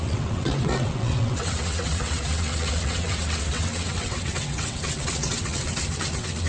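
Wire balloon whisk beating egg-yolk batter in a large stainless steel bowl, a quick run of fine ticks, over the steady hum of kitchen ventilation. A single sharp clank about half a second in.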